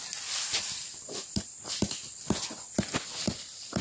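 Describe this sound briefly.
Tubli (derris) roots being pounded with a hand tool.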